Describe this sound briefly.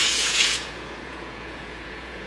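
Fine 2000-grit sandpaper rubbed by hand in quick back-and-forth strokes over the 2K clear coat of a bicycle frame tube: wet sanding to smooth out orange peel.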